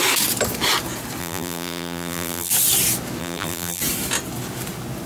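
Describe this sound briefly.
Leather lace drawn through the lacing holes of a Mizuno baseball glove's trapeze web: a series of short scratchy pulls, about a dozen, some coming in quick pairs.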